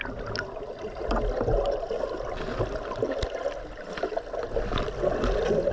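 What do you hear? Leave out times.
Underwater water movement and gurgling as a spearfisher swims, with many scattered small clicks.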